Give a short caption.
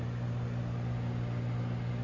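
Outdoor air-conditioner condenser unit running.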